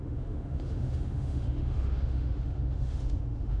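Car engine and road noise heard from inside the cabin while driving: a steady low rumble that grows louder over the first second and then holds.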